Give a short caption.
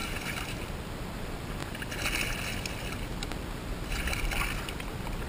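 Sounds of a bass being reeled in and landed from a kayak.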